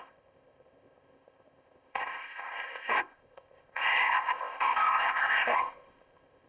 Gramophone, old record player, motor noise, surface static, start stop scratches, pops (2012)
Old, portable gramophone player, motor noise, surface static, various scratches on a 78 record. Sony M10. 2012.
surface-noise, record, gramophone, phonograph, scratch